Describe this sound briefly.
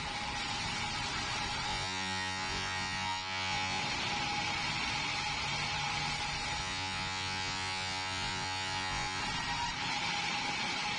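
Large vertical band sawmill running, its blade sawing through meranti timber: a steady high hiss with a constant tone beneath it.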